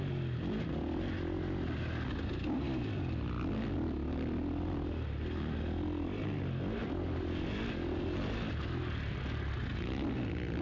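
Two-stroke motocross bike's engine, heard up close from the bike itself, revving hard and easing off over and over as it is raced around the track, its pitch rising and falling with each burst of throttle.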